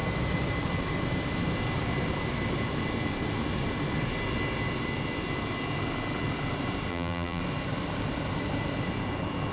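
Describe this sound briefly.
Helicopter in flight: steady engine and rotor noise with a constant high whine over it.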